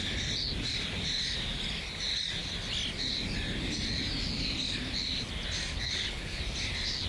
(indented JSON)
{
  "title": "Griūtys, Lithuania, a meadow soundscape",
  "date": "2021-06-03 18:15:00",
  "description": "birds feasting on freshly cut meadow grass, cars passing by on gravel road",
  "latitude": "55.46",
  "longitude": "25.64",
  "altitude": "130",
  "timezone": "Europe/Vilnius"
}